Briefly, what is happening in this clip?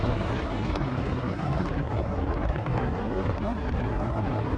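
Heavy wind rush on the GoPro's microphone from an Infiniti G37S's V6 at track speed.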